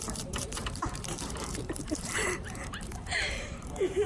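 Crinkling and crackling of the plastic wrapper on a roll of Smarties candy being twisted and squeezed in the fingers, with one sharp snap about a second in.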